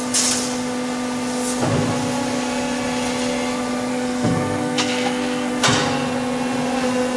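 Concrete egg-layer machine running with a steady mechanical hum, broken by a few short hisses and clunks as its mould is worked.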